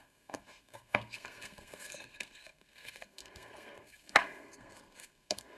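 Paper card panel sliding and rustling on a stamp positioning tool as it is set into place. Two sharp clicks stand out, about a second in and again near the middle, as the tool's pink holders are set down on it.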